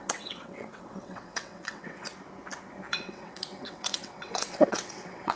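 Close-up eating sounds: chewing and lip smacks over a mouthful of rice and boiled vegetable, a string of small wet clicks with a louder one about four and a half seconds in.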